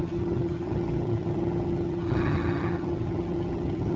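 Grey kitten purring faintly and steadily, over a steady low hum. A brief soft rustle comes about halfway through.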